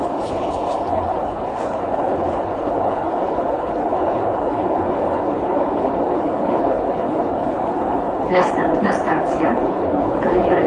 Soundscapes > Urban
Tricity Train Ride
Old recording, made probably with phone, during one of my 2015's ride by Tricity Fast Train. This particular recording has a very loud and clear "next stop" announcements sounds. There are also two cuts here, can you spot those? Translated announcements: #0:12 Next station: Gdynia, Redłowo #1:07 Station: Gdynia, Redłowo #1:43 "Individual door opening has been activated, please use buttons to open."
ride, announcement, train, tricity